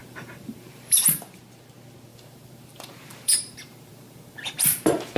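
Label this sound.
squeak toy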